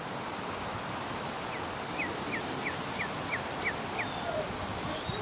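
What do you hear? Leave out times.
Soft, steady outdoor hiss of light wind.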